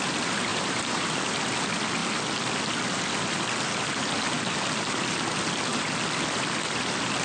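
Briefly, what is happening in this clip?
Steady rain: a dense, even patter of raindrops that does not let up.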